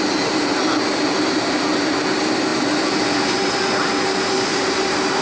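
Steady cabin noise of a Boeing 757-28A airliner on approach, heard from a window seat beside the wing: jet engine drone and airflow, with a steady low hum and a high steady whine.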